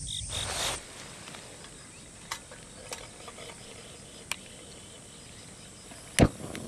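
Insects chirping in a fast, even pulse, about five a second, that cuts off about half a second in. Then a few faint clicks and one sharp, loud knock near the end.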